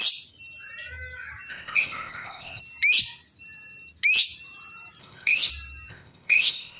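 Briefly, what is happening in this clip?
Lovebird calling.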